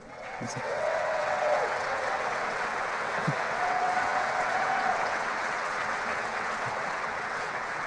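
Large theatre audience applauding steadily, with a few faint voices calling out in the crowd.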